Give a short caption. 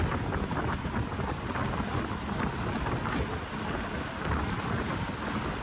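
Wind rushing over the microphone of a motorboat running fast, with water hissing and spattering along the hull as it cuts through the chop. Heavy low rumble with frequent short crackles of spray throughout.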